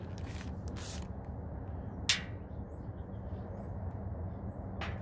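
Handling of a paint can and a plastic bag on a metal table: a sharp click about two seconds in and a fainter one near the end, over a steady low rumble.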